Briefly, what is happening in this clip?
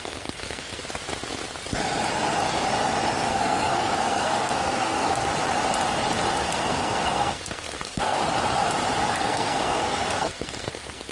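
Handheld Bernzomatic gas torch burning steadily as its flame is held on wet kindling.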